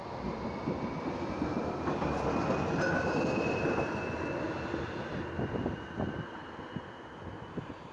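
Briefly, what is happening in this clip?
Nottingham Express Transit tram passing beneath on its tracks.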